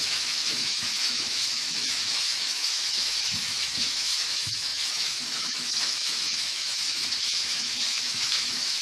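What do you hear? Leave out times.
Chicken pieces sizzling steadily as they fry in olive oil in a pan.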